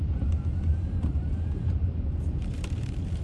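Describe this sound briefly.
Steady low rumble of a moving vehicle. A few faint short warbling squeaks and scattered light clicks sound over it.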